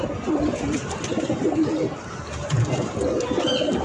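Madrasi domestic pigeons cooing faintly, several low, wavering coos overlapping one another.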